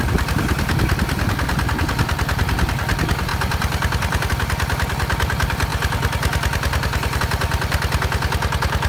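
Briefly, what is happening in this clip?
Single-cylinder diesel engine of a two-wheel walking tractor running with a steady, fast chug as it pulls a disc plow through dry soil.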